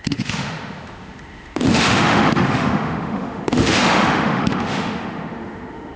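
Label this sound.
firework cake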